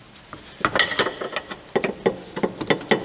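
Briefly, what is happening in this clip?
Metal clinks and knocks of a wrench working the lower nut of a car's anti-roll bar drop link, irregular single knocks with short runs of quick clicks.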